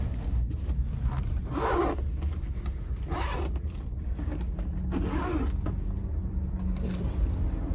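A soft fabric pet carrier being handled: nylon rustling and the metal zipper pulls and clips jingling in a few short bouts, the loudest about one and a half seconds in. The car's steady low hum runs underneath.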